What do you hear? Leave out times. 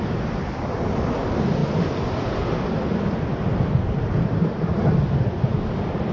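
Whitewater rapids on the Ocoee River rushing around an inflatable paddle raft.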